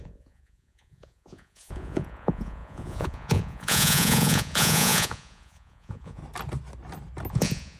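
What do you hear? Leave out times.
Car interior disassembly: knocks and clunks of seats and plastic trim being handled, broken by a few short runs of a cordless drill.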